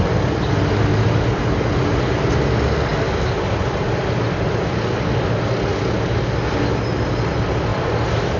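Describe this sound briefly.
Steady urban road-traffic rumble, a continuous even wash of noise with no single event standing out.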